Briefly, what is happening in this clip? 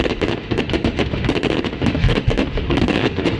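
Fireworks display.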